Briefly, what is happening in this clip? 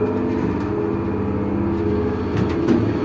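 Otis traction elevator running, a steady hum with several held tones heard inside the small cabin.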